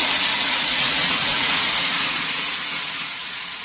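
Water thrown onto the hot rocks of a sauna stove, hissing loudly into steam (löyly). The hiss starts suddenly and slowly fades.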